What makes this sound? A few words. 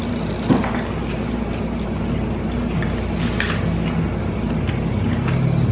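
hum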